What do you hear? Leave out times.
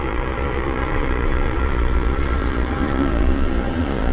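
Twin-section diesel locomotive running under load as it hauls a long freight train, a deep steady rumble that grows louder as it approaches and passes.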